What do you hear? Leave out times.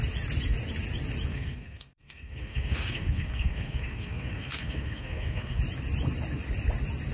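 A steady, high-pitched insect chorus with a few faint, sharp ticks.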